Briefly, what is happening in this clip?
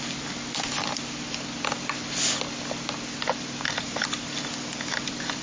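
Scattered light clicks and taps at an irregular pace.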